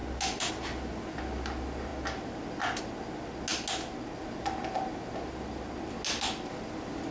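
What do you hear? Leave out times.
Hand tools clicking against metal while the oil scavenge pumps are fastened to a Porsche Cayman S engine's cylinder head.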